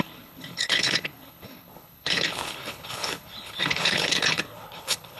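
Rusty flat steel plates clinking and scraping against each other as a hand sorts through them in a cloth sack, in several short bursts with quiet gaps between.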